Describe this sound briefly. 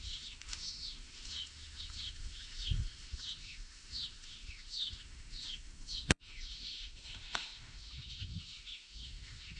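Many small birds chirping continuously in quick, short calls over a low, uneven rumble.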